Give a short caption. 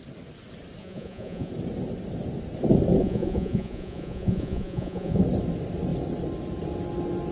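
Thunder rumbling deeply.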